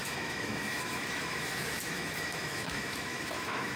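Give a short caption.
Cardboard perfume-box covers being handled on a work table.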